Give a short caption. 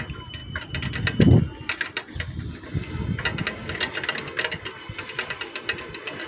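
Bicycle rolling along a concrete road, its freewheel and frame giving a run of rapid, uneven clicks and rattles.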